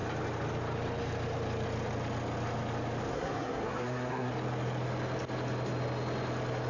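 Farm tractor engine running steadily while driving across a field; its pitch steps up slightly about three to four seconds in.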